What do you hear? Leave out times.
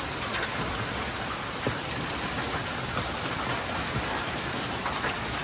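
Heavy summer downpour of a cloudburst pouring onto paving and a nearby canvas awning, a dense steady hiss with occasional sharp ticks of individual impacts.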